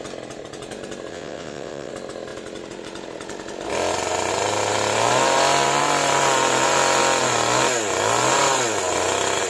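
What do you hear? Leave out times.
Husqvarna petrol chainsaw cutting into the top of an upright wooden post.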